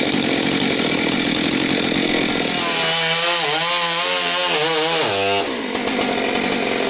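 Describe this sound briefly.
Gas chainsaw cutting into a big log.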